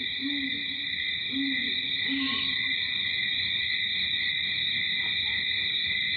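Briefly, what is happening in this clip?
A steady, high-pitched insect chorus drones throughout.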